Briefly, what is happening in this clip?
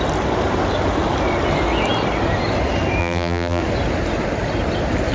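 Outdoor ambience: a steady, even background noise with faint, brief bird calls now and then.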